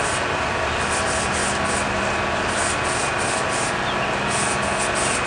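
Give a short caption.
Aerosol spray paint can hissing in many short, repeated bursts as a light tack coat is sprayed, over the steady whir of shop fans.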